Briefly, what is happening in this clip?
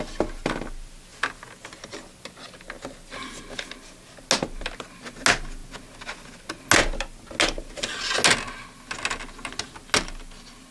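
Plastic snap clips of an Acer Chromebook 15 CB3-532's screen bezel clicking loose one after another as a plastic spudger pries along the seam, with softer plastic-on-plastic scraping between the clicks.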